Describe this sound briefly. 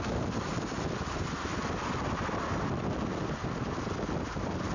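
Steady road noise from a moving vehicle on a wet motorway: tyre hiss and rumble on the wet surface, with wind buffeting the microphone.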